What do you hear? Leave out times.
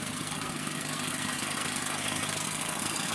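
Engine of a small farm truck loaded with rice sacks, running steadily at low revs.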